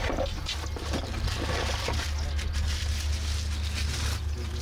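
Cardboard box and plastic packaging handled as a part is unpacked: a few sharp clicks and knocks in the first two seconds, then a steady plastic rustle that stops about four and a half seconds in, over a constant low hum.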